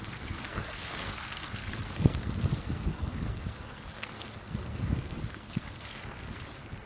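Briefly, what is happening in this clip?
Gentle waves lapping and washing at the water's edge of a beach.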